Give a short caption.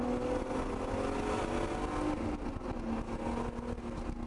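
Turbocharged BMW M3 straight-six heard from inside the cabin, accelerating hard on track.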